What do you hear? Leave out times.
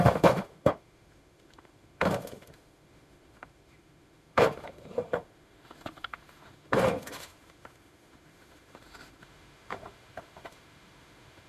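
Stones knocking and clinking against one another as cobblestones are handled and set into a wall.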